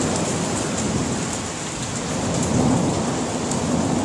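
Heavy rain pouring steadily in a thunderstorm, with a low rumble of thunder swelling about three seconds in.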